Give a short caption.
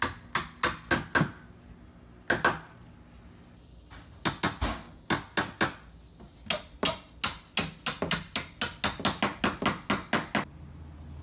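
Hammer tapping steel door hinge pins down into their hinges.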